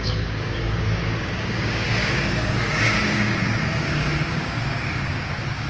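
Steady low rumbling background noise with an even hiss over it, swelling slightly about halfway through.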